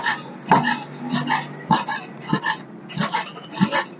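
A cleaver chopping raw meat into small pieces on a wooden cutting board: a steady run of about six sharp chops, each with a lighter second knock just after the strike.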